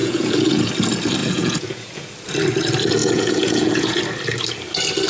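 Homemade lemonade poured from a jug through a funnel into a glass swing-top bottle, the liquid running and splashing as the bottle fills. The stream breaks off briefly about one and a half seconds in, then resumes.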